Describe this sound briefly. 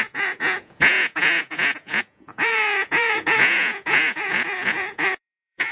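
Mallard duck calls blown in long runs of rapid chuckling and quacks, broken by a few short pauses.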